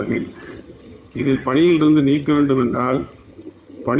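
A man speaking in short phrases, with a dove cooing in the background in the pauses between them.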